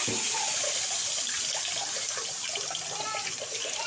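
Food sizzling in a wok over a wood fire, a steady quiet hiss, with one soft thump about a quarter of a second in.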